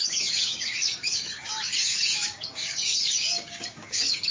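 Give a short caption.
Many small cage birds chirping and chattering continuously, a dense aviary din, with short, level, whistle-like notes at a lower pitch scattered through it.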